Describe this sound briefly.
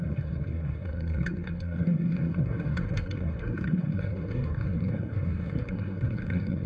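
Wind buffeting the microphone of a GoPro on a moving mountain bike, a steady loud rumble with tyre noise from the paved path underneath.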